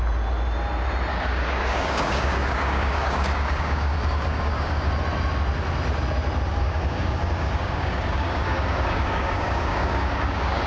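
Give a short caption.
BNSF freight train rolling past: a steady heavy rumble of wheels on rail, with scattered sharp knocks and clanks and faint thin high squeals that slowly rise and fall.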